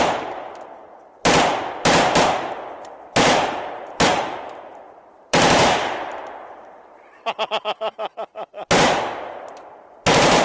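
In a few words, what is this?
rifle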